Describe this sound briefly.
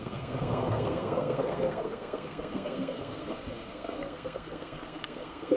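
Scuba diver breathing through a regulator underwater.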